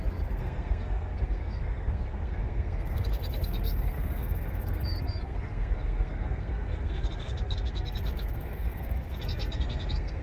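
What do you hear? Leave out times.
Vinous-throated parrotbills chattering.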